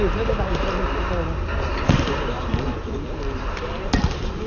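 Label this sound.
volleyball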